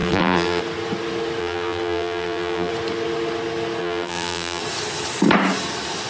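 Thick wooden tree-stump slices set down on a workbench top: a couple of knocks just after the start and one loud wooden thump about five seconds in.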